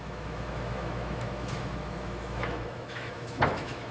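Steady low machine hum, then a short sliding whoosh about three and a half seconds in.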